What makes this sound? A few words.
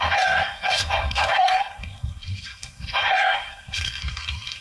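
animal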